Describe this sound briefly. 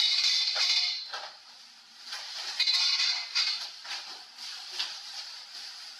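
Unpacking of dining-table parts: irregular knocks and clinks of parts and packaging being handled.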